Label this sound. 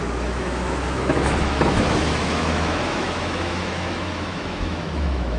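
traffic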